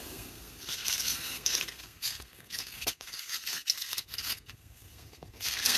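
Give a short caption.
Crumpled paper ball crinkling and crackling in irregular bursts as a kitten paws and bites at it.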